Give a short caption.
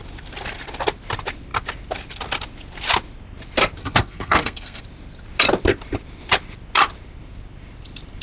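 Small metal parts, screws and hand tools clicking and clattering as they are handled and set down on a workbench, in irregular sharp knocks with a few louder ones.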